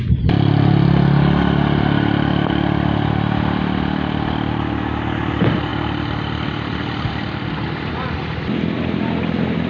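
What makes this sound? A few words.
motorcycle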